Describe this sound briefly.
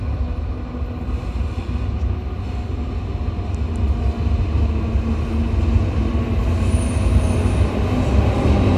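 TasRail TR-class diesel-electric locomotives approaching and passing.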